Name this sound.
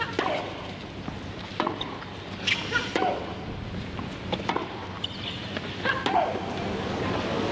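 tennis ball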